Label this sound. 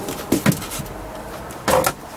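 motorhome door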